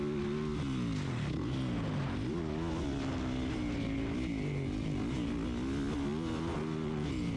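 A 450cc four-stroke motocross bike's engine under hard riding, its pitch climbing and dropping again and again as the throttle is worked on and off.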